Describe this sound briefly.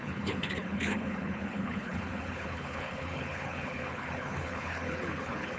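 Diesel engines of excavators and dump trucks working at an earth-moving site, a steady low drone of engines and machinery, with a few light clicks early on.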